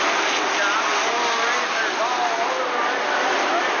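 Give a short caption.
A pack of dirt-track sport modified race cars running laps, their V8 engines revving up and down in a continuous loud din.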